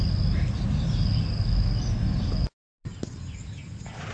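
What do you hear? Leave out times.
Meadow ambience.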